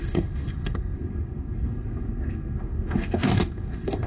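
Scattered clicks and knocks of hands working a spin-on oil filter loose, with a louder burst of clatter about three and a half seconds in as it comes free.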